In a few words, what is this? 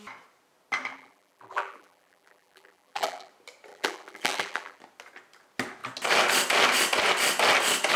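food chopper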